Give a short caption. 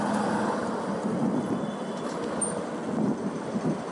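Motorcycle engine running as the bike rides slowly.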